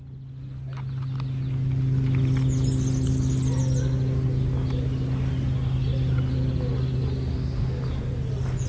Pelouse Lamartine, Aix-les-Bains, France - Parc périurbain
Sous un résineux de la pelouse arborée, on retrouve les oiseaux caractéristiques des parcs et jardins, le bavard serin cini et le modulent verdier. Enrobage grave des bruits de moteurs, bateaux, motos, avions .... cette pelouse va servir de camping pour le festival Musilac. Elle est très fréquentée comme lieu de détente.
2 July 2022, 10:40